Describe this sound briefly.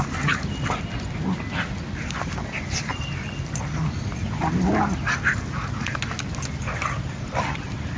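Dogs playing rough together, giving a few short vocal calls.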